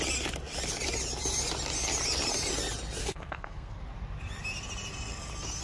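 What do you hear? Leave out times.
1:18-scale FMS Toyota FJ Cruiser RC crawler's small electric motor and gears whining as it drives through piled ice pellets, the tyres crunching the ice. It stops and starts several times.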